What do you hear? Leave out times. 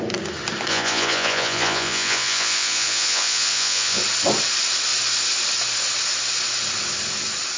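Plastic heater bag crinkling as it is handled.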